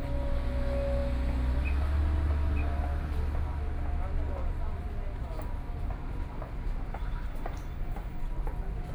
Walking on the road, Walking through the streets, To MRT station, Various shops voices, Motorcycle sound, Traffic Sound, Binaural recordings, Zoom H4n+ Soundman OKM II
Taipei City, Taiwan, 15 February 2014, 18:43